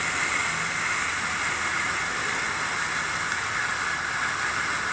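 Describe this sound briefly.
Pyrotechnic firework torch burning with a steady hiss.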